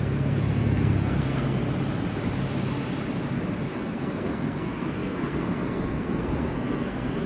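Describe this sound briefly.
Class 08 diesel shunter's English Electric six-cylinder engine running with a steady low hum as the locomotive moves slowly along, growing gradually louder as it approaches.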